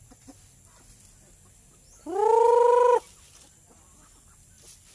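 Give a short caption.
Native chickens in a free-range flock.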